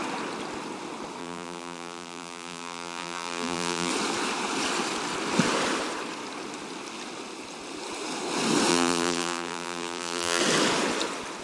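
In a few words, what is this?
sea waves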